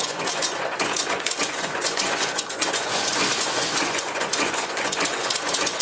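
Pachinko machine's small steel balls clattering, a dense rain-like patter of tiny metallic clicks that runs on evenly.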